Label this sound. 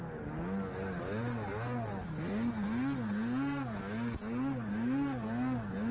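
snowmobile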